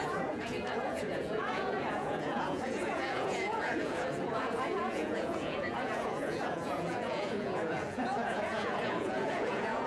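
Many people talking at once in overlapping conversations, no single voice clear enough to make out.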